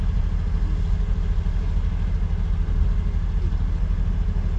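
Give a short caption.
A steady low engine hum runs throughout.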